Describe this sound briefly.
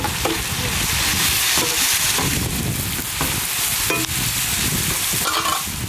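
Onions and freshly added garlic paste frying in hot oil in a large steel pan, sizzling steadily, while a long-handled metal spatula stirs and scrapes against the pan with short scraping clicks.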